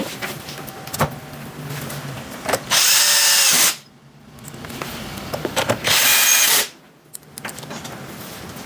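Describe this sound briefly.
Cordless drill turning rack screws in a flight case's rack rails.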